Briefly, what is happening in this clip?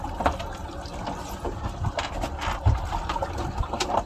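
Low rumble of wind and sea on a small boat's open deck, with scattered knocks of hands and gear and indistinct voices.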